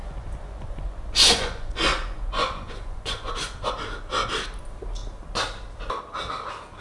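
A man panting heavily in ragged, irregular breaths, one to two a second, that grow fainter in the last couple of seconds.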